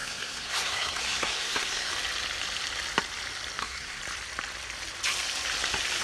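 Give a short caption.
Pieces of turmeric-rubbed kotra fish frying in hot oil in a black iron kadhai: a steady sizzle with scattered sharp pops.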